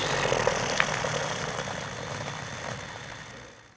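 Steady background noise with a low rumble, like passing traffic, fading out to silence near the end.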